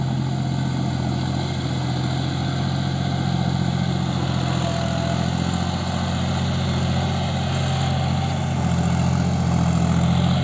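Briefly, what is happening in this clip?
John Deere tractor's diesel engine running steadily while it pulls a rotary tiller through flooded paddy mud.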